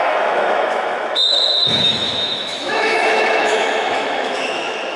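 Futsal ball being kicked and bouncing on a sports-hall floor amid players' shouts, with a high steady tone starting about a second in and fading away.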